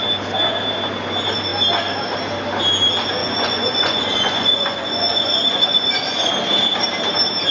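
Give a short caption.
Cat 374F tracked excavator on the move, its steel crawler tracks squealing in steady high tones, with scattered clanks from the track links and a low engine hum underneath.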